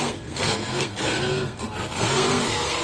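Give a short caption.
Monster truck engines revving hard in repeated surges, the pitch climbing and falling several times.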